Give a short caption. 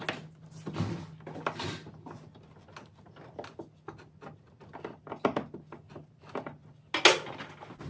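Hand work on a garden tractor's fuel system: scattered clicks, taps and clunks of tools, clamps and fittings being handled.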